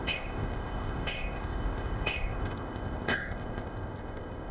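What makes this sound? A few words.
fire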